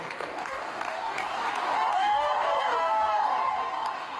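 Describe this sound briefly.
Theatre audience applauding.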